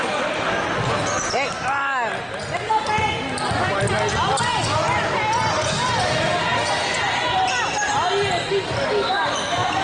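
Basketball bouncing on a hardwood gym floor and sneakers squeaking as players run, mixed with the voices of players and spectators, echoing in a large hall.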